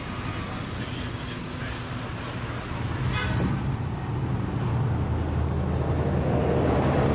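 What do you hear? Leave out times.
Street traffic passing close by.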